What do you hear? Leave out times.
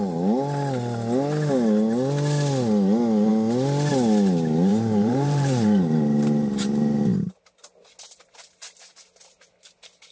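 Small petrol engine running.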